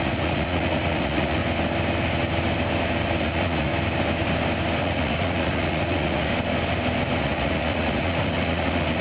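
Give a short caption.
Piper PA-28 Archer's four-cylinder Lycoming engine and propeller running steadily at cruise power, heard inside the cabin.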